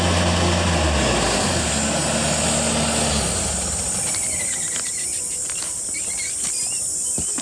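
Bobcat skid steer's diesel engine running loud with a steady low drone. The drone drops away about three seconds in and the sound fades to a faint background.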